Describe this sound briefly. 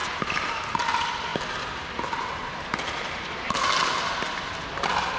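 Pickleball rally.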